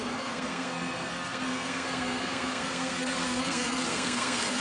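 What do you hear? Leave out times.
Super stock diesel pulling truck at full power dragging a weight-transfer sled: the turbocharged diesel engine runs loud and steady, with a constant high-pitched turbo whistle over the roar.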